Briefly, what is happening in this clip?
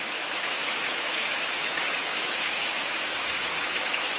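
Small waterfall spilling off a rock face and splashing onto rocks and shallow water below, a steady, even hiss of falling water.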